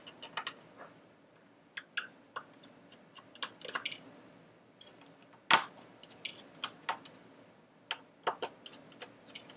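Scattered small clicks and metallic ticks from a screwdriver turning the tiny screws out of an iBook G4's metal RAM shield, with one sharper click a little past halfway.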